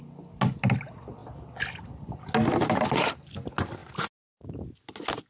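Two sharp knocks against a kayak hull about half a second in, then a burst of splashing and a few more knocks: a large grass carp thrashing against the kayak as water slops in over the side.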